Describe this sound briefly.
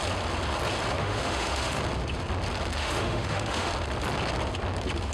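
Heavy rain pelting a car's roof and windows, heard from inside the car as a dense patter of drops over a steady low rumble.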